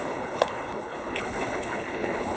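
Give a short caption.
Pickleball rally with short dinks.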